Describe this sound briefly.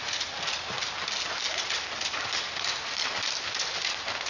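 A pony's hooves striking the dirt footing of an arena as it moves under a rider: a continuous run of quick, irregular hoofbeats.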